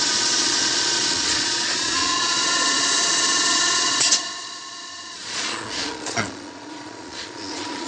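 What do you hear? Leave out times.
Gang-tool CNC lathe running a machining cycle with coolant flowing.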